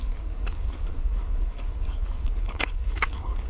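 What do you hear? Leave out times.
Close mouth sounds of a person biting and chewing soft, flaky pastry buns: scattered clicks and light crunches at an uneven pace over a steady low hum.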